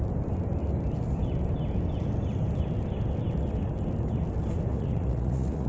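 Steady low outdoor rumble, with a bird giving a run of short, downward-sliding chirps, about three a second, for a couple of seconds near the middle.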